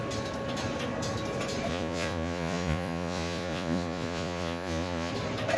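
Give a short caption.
Steady din of a busy open food-stall kitchen.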